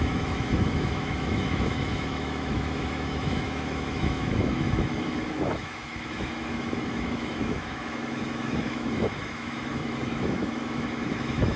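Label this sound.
diesel engine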